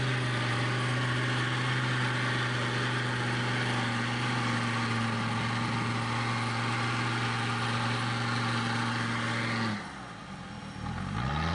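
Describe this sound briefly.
Engine of a modified off-road 4x4 held at high revs under heavy load as it claws up a steep muddy slope, with its wheels spinning.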